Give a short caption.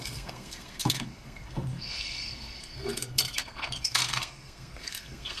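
A litter of Prague Ratter puppies eating dry kibble from a stainless steel feeding dish: irregular crunching, with kibble and the dish clinking.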